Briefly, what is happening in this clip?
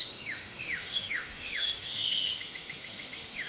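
Wild birds calling in a dense chorus of high chirps.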